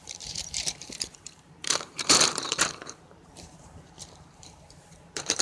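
Wooden U Brands colored pencils clicking and clattering against each other as a handful is spread out on a board. The rattling comes in bursts: scattered clicks at first, a dense rattle about one and a half seconds in, and another near the end.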